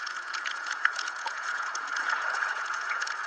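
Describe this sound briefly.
Underwater reef ambience heard through a waterproof camera housing: a muffled, steady hiss with a continuous crackle of many small clicks, and a few sharper clicks now and then.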